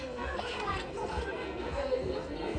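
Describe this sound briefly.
Background chatter of several people talking, with no clear words.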